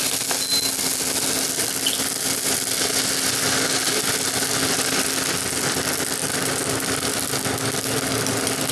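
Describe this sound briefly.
Dosa batter sizzling on a hot oiled nonstick tawa as it is ladled on and spread.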